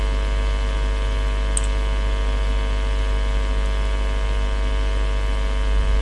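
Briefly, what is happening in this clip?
Steady electrical mains hum: a low drone with a stack of many steady tones above it, unchanging throughout.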